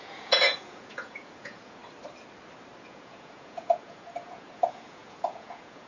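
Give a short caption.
Beer poured from a glass bottle into a beer glass.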